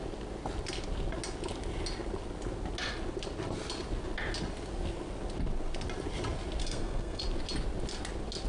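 A wooden spoon scraping and knocking against a pan as rice is stirred while it reheats, in irregular clicks and scrapes with one louder knock about five and a half seconds in, over a steady low hum.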